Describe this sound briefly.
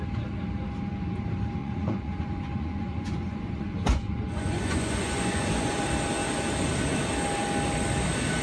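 Steady hum inside a Boeing 737-800 cabin.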